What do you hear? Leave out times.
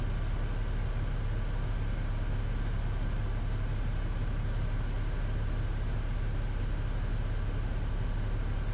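A steady mechanical drone with a strong low hum that stays unchanged throughout.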